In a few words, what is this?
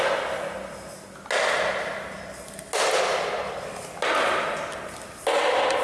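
impacts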